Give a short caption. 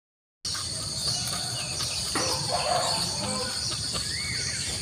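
Outdoor ambience: a steady, high-pitched insect drone with birds chirping now and then. It begins after a short moment of silence, with a few faint clicks.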